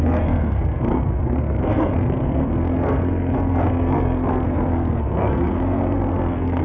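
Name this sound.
dirt bike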